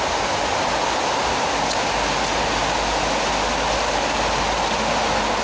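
Steady rushing outdoor noise, with a faint click about one and a half seconds in.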